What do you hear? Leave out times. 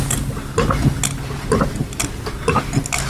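A dog chewing and tearing at lawn grass.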